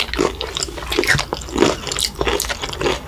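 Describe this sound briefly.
Crunching and chewing of crispy fried chicken drumsticks as several children bite and eat, with wet mouth sounds between the crackly bites.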